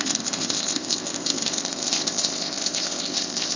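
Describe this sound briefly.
Hot cooking oil sizzling and crackling steadily in a large aluminium pot over a fire.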